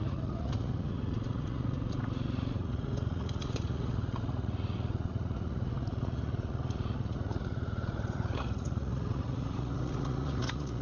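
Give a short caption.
Can-Am Outlander 700 ATV engine running steadily while the quad pushes through brush, with frequent sharp cracks and scrapes of twigs and branches snapping against and under the machine.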